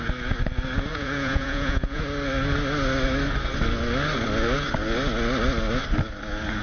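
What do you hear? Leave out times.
KTM 300 EXC two-stroke single-cylinder dirt bike engine ridden under load, its note rising and falling as the throttle opens and closes.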